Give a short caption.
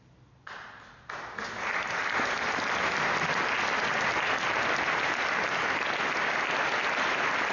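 Audience applauding.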